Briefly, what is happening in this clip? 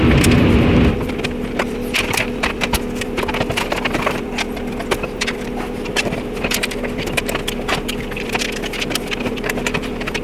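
Irregular small metallic clicks and rattles of hands handling metal fittings, over a steady electrical hum.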